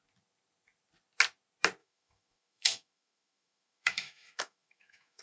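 Short sharp clicks and knocks from handling a smartphone and its charging cable on a tabletop: three separate clicks, then a quicker cluster of lighter clicks and taps.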